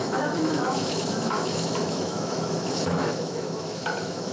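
Utensils clinking and scraping on plates and serving dishes during a meal, over a steady rushing background noise, with a louder knock just after two and a half seconds in.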